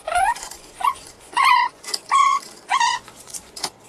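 A dog whining: a run of about six short, high-pitched whines, each rising and then holding briefly.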